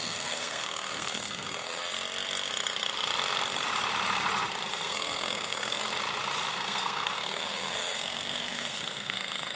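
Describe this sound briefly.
Farm tractor's diesel engine working to free the tractor from mud, its revs rising and falling.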